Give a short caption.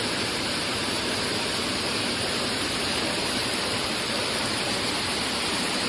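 Heavy typhoon rain pouring down in a steady, unbroken hiss.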